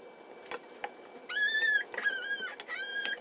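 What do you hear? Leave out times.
Metal spoon and fork clinking against cooking pots as cooked meat and beets are moved into a pot of potatoes.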